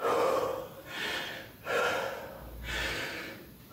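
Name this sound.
breathing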